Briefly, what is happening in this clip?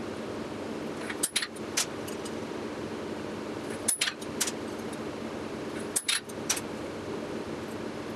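Small steel parts clinking and tapping on a steel anvil face as they are handled.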